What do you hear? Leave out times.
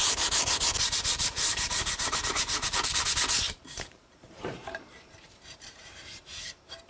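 Sandpaper rubbed by hand along the live edge of an elm board.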